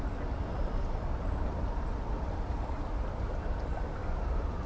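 Steady flow of a shallow, rocky creek.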